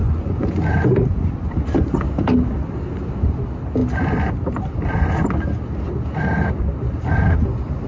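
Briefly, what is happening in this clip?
A sailboat line being hauled by hand in short pulls, squeaking as it runs through the deck hardware, about seven squeaks in all, with scattered knocks of rope and fittings.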